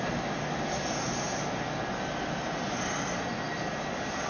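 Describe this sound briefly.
Red-and-white Kintetsu electric train pulling out of a station and moving away, its running rumble slowly fading.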